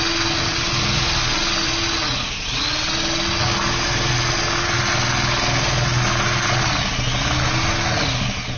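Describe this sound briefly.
Electric stick blender running in cocoa cake batter in a glass bowl, beating it smooth. Its motor hum is steady, but the pitch sags and climbs back several times as the blade slows and picks up again.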